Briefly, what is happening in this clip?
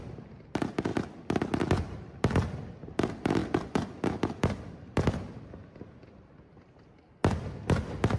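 Aerial firework shells bursting overhead in rapid volleys of sharp bangs, each trailing off.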